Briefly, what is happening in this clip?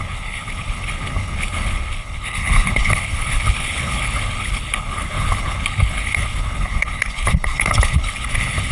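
Mountain bike descending a gravel trail: a steady rush of wind and tyre rumble over loose gravel.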